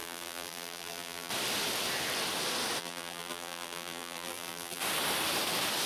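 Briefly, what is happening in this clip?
Ocean surf breaking and washing up the beach, a steady rush that swells as each wave comes in and eases between them.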